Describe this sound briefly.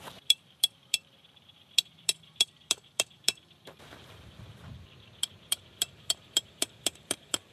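A metal tent stake being hammered into the ground.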